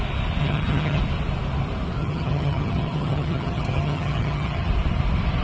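Airbus A380's four jet engines running at low taxi power as the airliner rolls past: a steady rushing hum. A low buffeting rumble of wind on the microphone runs under it.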